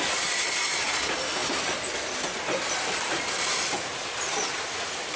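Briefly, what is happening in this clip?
Freight train wagons (hopper cars and boxcars) rolling past close by: steel wheels clatter over the rail joints in a steady rumble.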